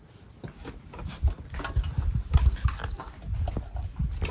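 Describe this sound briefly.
Golden retriever puppies playing in and around a small toy wagon.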